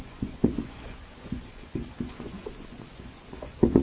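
Marker pen writing on a whiteboard: a quick run of short strokes and taps, about three a second, with faint squeaks as a word is written out.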